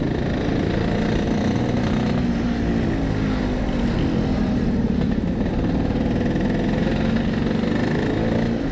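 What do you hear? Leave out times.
Two-stroke Vespa scooter engine running at low speed in stop-and-go traffic, its pitch rising and falling a little with small throttle changes.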